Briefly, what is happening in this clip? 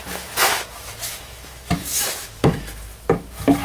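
Irregular knocks, clicks and rubbing from handling a steel tape measure, a length of softwood timber and a spirit level on a workbench.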